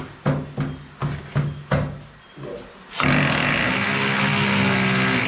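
Cordless drill run in about six short trigger bursts, then held running steadily and loud from a little past halfway, working into the wood of a kitchen cupboard.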